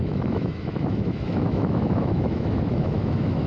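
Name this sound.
ocean waves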